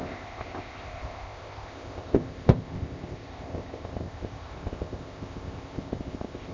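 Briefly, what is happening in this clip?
Wind buffeting the microphone: a steady low rumble with uneven gusts.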